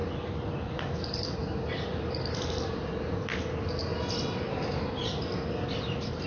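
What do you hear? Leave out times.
Short, high chirps of small birds scattered over a steady hum.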